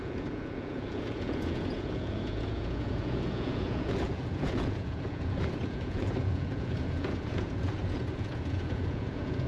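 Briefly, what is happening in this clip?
Cab of a motorhome on the move: steady engine and road rumble.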